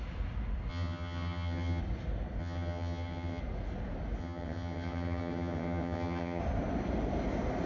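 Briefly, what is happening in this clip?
R68 subway train approaching through the tunnel and running into the station.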